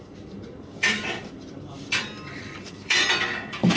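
Metal tubes of a baby cot frame knocking and clinking together during assembly: four sharp metallic clanks about a second apart, some with a short ring, the one about three seconds in the loudest.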